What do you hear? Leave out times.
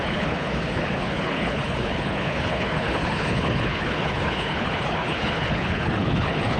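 Lockheed Constellation's four Wright R-3350 radial piston engines running steadily at idle while the airliner stands parked after start-up.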